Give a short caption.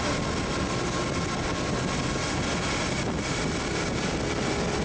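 Motorcycle engine running steadily at road speed, mixed with wind rush on the microphone.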